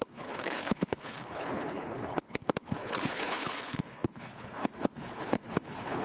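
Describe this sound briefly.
Category 4 firework cake (Evolution Fireworks Luna 3) firing shot after shot: a rapid run of sharp bangs as the tubes launch and the shells burst.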